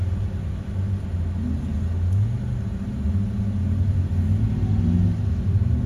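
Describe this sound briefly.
Pickup truck engines rumbling low and revving as the trucks push through a shallow creek on sand.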